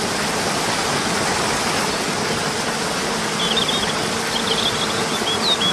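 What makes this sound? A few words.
waterfall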